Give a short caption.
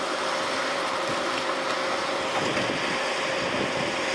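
Volvo excavator's diesel engine running steadily with a constant whine, working through demolition rubble.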